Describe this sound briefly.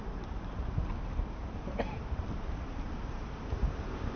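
Street ambience heard while walking.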